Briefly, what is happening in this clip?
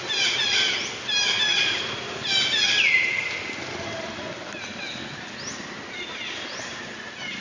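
Birds calling in woodland.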